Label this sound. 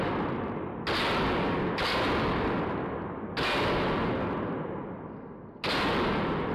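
pistol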